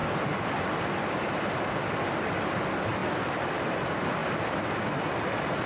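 Mountain stream flowing: a steady, even rush of water.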